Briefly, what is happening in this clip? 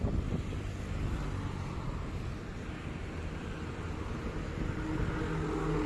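Road traffic passing: steady engine and tyre noise.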